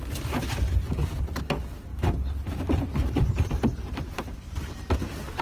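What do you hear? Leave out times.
Rustling and scattered light taps and clicks as mesh window sunshades are handled on carpet, over a steady low rumble.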